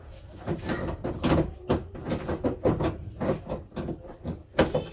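Irregular metallic clicks, knocks and rattles of a Hyundai Starex sliding-door latch and handle mechanism being worked by hand inside the open door panel.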